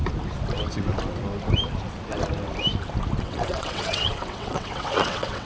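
Water sloshing and splashing at the edge of a wooden jetty as a large stingray rises at the surface, with wind rumbling on the microphone.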